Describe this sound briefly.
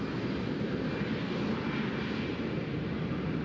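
Airliner's jet engines: a loud, steady rush with a faint high whine.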